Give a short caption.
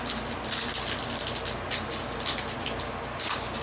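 Foil trading-card pack wrapper crackling and crinkling in quick irregular snaps as a pack is handled and torn open.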